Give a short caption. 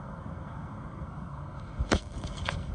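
Stones striking and skittering on clear lake ice, making sharp ringing clicks.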